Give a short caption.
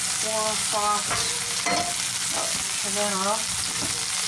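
Hot oil sizzling steadily in frying pans as tortillas are softened in it and vegetables sauté. Sharp clicks of metal tongs against the pan come now and then.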